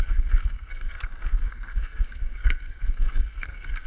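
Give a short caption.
Mountain bike coasting fast down a stony gravel track: wind buffets the microphone, and the bike clatters and knocks over loose stones.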